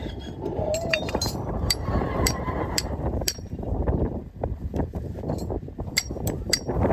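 Irregular sharp metallic clinks as a horseshoe is set on a mule's hoof and tapped with a farrier's hammer, over a low steady rumble.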